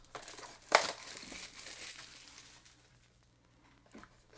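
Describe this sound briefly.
Trading-card pack packaging being opened by hand: crinkling and tearing in irregular bursts.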